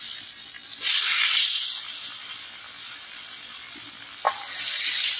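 Marinated tilapia (jilebi fish) deep-frying in a wide pan of hot oil: a steady sizzle that swells loudly twice, about half a second in and again near the end, with a short click midway.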